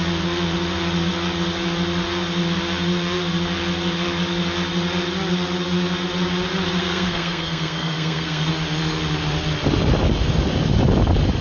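RC copter's motor and rotors humming at a steady pitch. About ten seconds in the hum drops out and loud, irregular wind buffeting on the microphone takes over.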